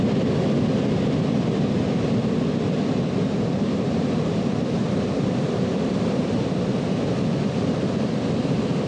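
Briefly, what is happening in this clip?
Ocean surf: waves breaking and washing up a beach, a steady rush of noise.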